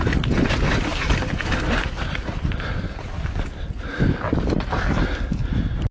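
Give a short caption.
Mountain bike clattering and rattling over rough rock on a technical downhill trail: a constant run of irregular knocks from the tyres, suspension and frame over a low rumble.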